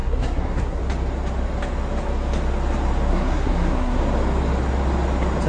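Footsteps climbing stone stairs at a steady pace, about two to three steps a second, over a steady low rumble of a busy rail station hall.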